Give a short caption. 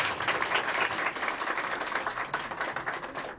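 A small crowd applauding.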